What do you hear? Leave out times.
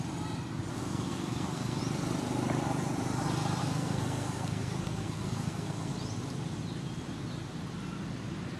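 Outdoor ambience: a steady low rumble with a few faint, very short high rising chirps scattered through it.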